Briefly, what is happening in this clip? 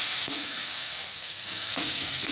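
Potato and brinjal mash sizzling in hot oil in a metal kadhai while a metal spatula stirs and mashes it, with many sharp clicks and scrapes of the spatula against the pan.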